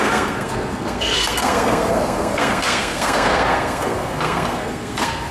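Skateboard on concrete: wheels rolling in stretches, with several sharp board knocks and landings, the sharpest pair near the end.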